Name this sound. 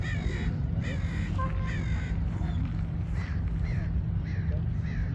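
crow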